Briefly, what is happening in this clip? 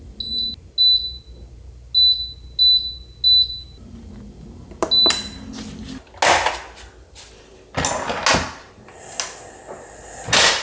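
Knocks and clatter of a Cuckoo electric pressure cooker's pot and lid being handled.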